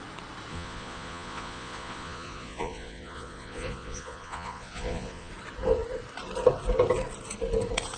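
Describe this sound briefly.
Mochi rice cake toasting on a wire grill net as it swells and puffs up, with a faint hiss and irregular small crackles and pops throughout.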